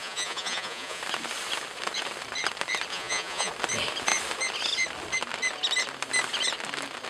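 Short, high chirping calls repeating a few times a second over a dense patter of faint clicks and crackles.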